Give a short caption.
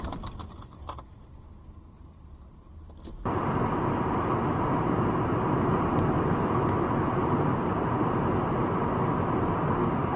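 A car driving.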